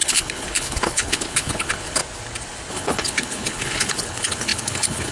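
Irregular sharp clicks and metallic taps, with one louder knock about three seconds in, as the oil pan of a Mazda 10A rotary engine is worked loose with a hand tool and handled.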